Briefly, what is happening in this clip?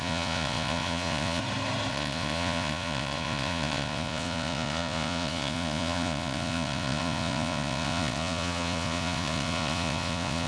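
New Holland combine harvester working under load while harvesting grain: a steady heavy engine drone mixed with the constant hum of its threshing machinery.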